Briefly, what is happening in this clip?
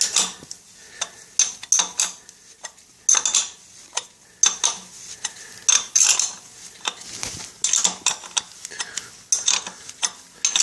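Short, irregular metallic clicks and clinks of a 13 mm wrench worked stroke after stroke on a bolt, drawing a Ford 3000 tractor's power steering reservoir housing up evenly against the pump.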